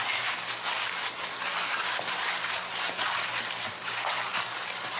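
Raw chicken pieces being mixed by hand in a stainless steel bowl: irregular wet squishing and soft knocks of the pieces against each other and the bowl, with one sharper click about four seconds in.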